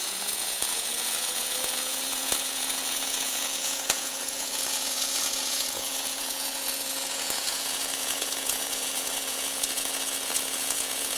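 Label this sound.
welding arc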